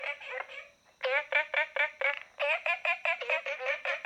綠屋民宿, 桃米里 Taiwan - Frogs chirping
Frogs chirping, Ecological pool
Zoom H2n MS+XY